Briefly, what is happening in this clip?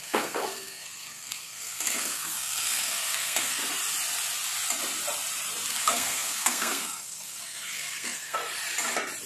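Chopped cabbage, capsicum and tomato sizzling in hot butter and oil in a non-stick kadai.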